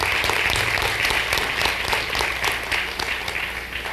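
Audience applauding, many hands clapping at once; the clapping thins and dies away over the last second or two.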